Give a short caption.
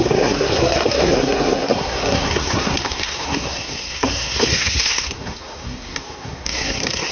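Wind noise on the microphone of a moving bicycle.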